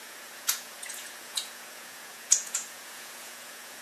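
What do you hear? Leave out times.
Short wet mouth clicks and lip smacks of eating with the fingers and licking them, about six in all.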